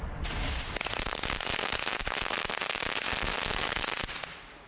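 Rubro Thunderstring 500, a 500-shot black-powder firecracker string, going off in a very fast, dense run of bangs for about three and a half seconds, then stopping suddenly.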